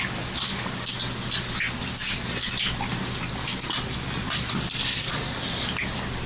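Eating sounds: scattered, irregular wet clicks and smacks of people chewing and mixing rice and curry with their fingers on steel plates.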